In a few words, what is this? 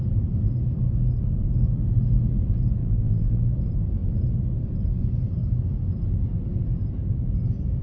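freight train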